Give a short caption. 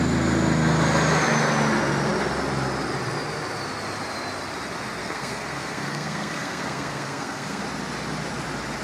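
Water of a small creek running steadily and spilling over a low concrete weir.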